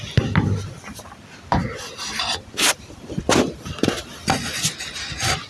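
Handling noise of a phone held close to its microphone: irregular sharp clicks and short rubbing rustles as it is gripped and moved.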